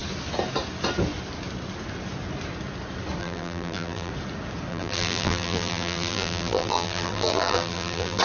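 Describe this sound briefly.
A metal ladle scraping and clacking rapidly against a wok as egg fried rice is stir-fried, over a steady sizzle and burner rush.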